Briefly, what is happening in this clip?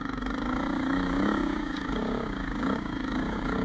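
2000 KTM 400 EXC four-stroke single-cylinder dirt bike engine pulling away and riding along a muddy track, with the throttle opening and closing.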